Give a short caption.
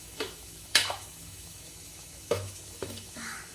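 Metal ladle stirring thick, simmering masala gravy in a steel pot, knocking against the pot several times.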